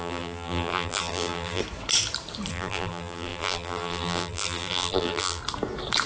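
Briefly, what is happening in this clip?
A person chewing and slurping chicken chow mein noodles, with many short, sharp wet mouth clicks.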